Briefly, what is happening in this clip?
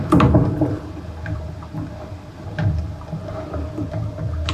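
Wringer rollers on a Hoover 0307 washing machine drawing wet laundry through: scattered clicks and knocks.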